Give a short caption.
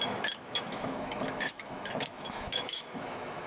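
Metal lathe's spindle running down after drilling, a low steady hum.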